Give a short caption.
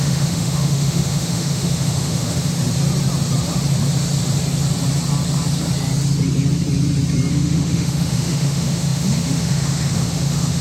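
John Deere combine running steadily while its unloading auger empties soybeans into a grain trailer: a steady machine drone with a strong low hum and hiss above it.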